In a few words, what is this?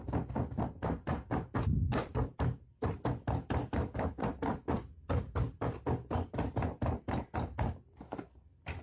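tapping fingers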